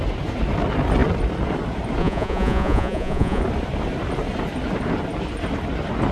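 Train rolling by with a steady low rumble, mixed with wind buffeting the microphone.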